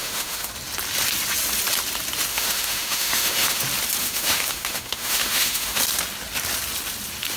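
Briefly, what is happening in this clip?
Dry sugarcane leaves and leaf litter crackling and rustling as a person moves and works among the stalks, with scattered sharp snaps.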